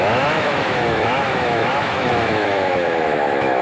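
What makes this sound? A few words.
chainsaw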